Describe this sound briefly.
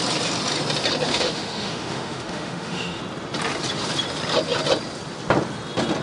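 Stir-frying in a wok over a high gas flame.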